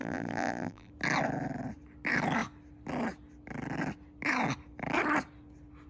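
Bulldog puppy giving about seven short growls in a row, each under a second, then falling quiet.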